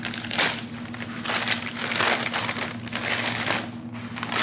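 Packaging crinkling and rustling in irregular handfuls as a store purchase is unwrapped and pulled out of its bag.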